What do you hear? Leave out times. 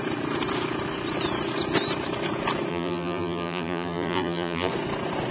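Quad bike (ATV) engines idling steadily, a constant hum with a few small clicks.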